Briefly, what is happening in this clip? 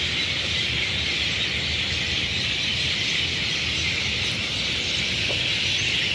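A large flock of birds in the trees, massed in a dense, unbroken chorus of high chirping and chattering. The speaker puts the noise down to their migration season.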